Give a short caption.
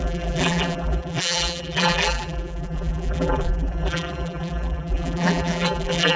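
Brass plumbing fittings being screwed together by hand: metal scraping and clinking as the threaded valve assembly is turned onto the pipe.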